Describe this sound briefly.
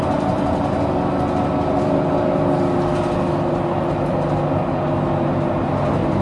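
Inside a 2008 Mercedes-Benz Citaro O530G facelift articulated bus on the move: the engine runs steadily, its pitch drifting up and down as the bus pulls and eases off, over road noise, with a few sharp knocks or rattles from the body.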